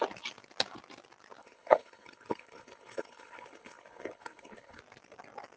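Rustling, crinkling and scattered knocks of things being handled and moved close to the microphone, with one sharper knock about one and a half seconds in.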